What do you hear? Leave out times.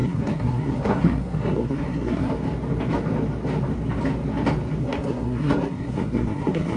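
Electrolux 9 kg tumble dryer running on its denim programme: a steady motor hum with the drum turning the load, and occasional sharp clicks.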